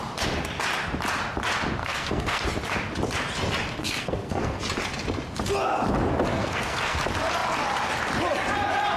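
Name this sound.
thuds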